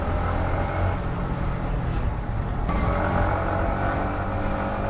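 Yamaha MT-15 motorcycle's single-cylinder engine running under way in traffic, with road and wind noise; the engine note grows stronger about three seconds in.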